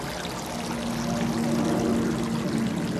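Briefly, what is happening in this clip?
Shallow creek water trickling over rocks, a steady rushing hiss with a steady low hum underneath.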